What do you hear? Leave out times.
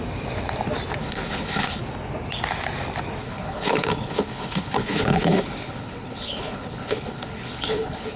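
Paper drink cups being handled and lifted out of a plastic car console cup holder.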